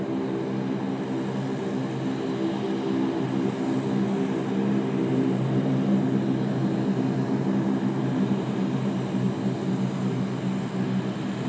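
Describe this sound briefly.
The four Allison T56 turboprop engines of an RCAF CC-130H Hercules running on the ground, a steady propeller drone made of many layered tones with a thin whine above.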